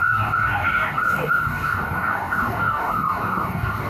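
Emergency vehicle siren in a fast yelp, its pitch sweeping down again and again several times a second over a low rumble, slowly growing fainter.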